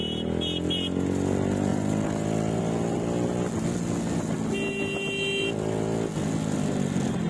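Motorcycle engine running under way, its pitch climbing as it accelerates, dipping briefly past the middle and rising again. Another vehicle's horn beeps three times near the start, and a horn sounds once for about a second around four and a half seconds in.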